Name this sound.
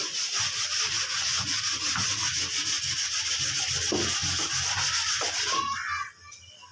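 sandpaper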